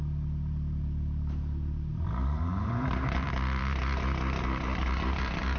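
Volkswagen Golf 7R's turbocharged four-cylinder idling steadily, then about two seconds in rising quickly and held at high revs for a launch control start, with a rapid crackle of exhaust pops over the held note.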